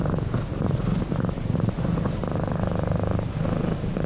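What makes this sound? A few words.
cat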